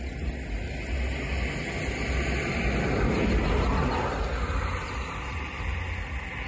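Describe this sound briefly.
Outdoor ambient noise with a low rumble on the microphone.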